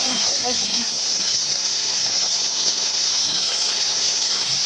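Leafy greens frying in hot oil in a metal wok, a steady sizzling hiss.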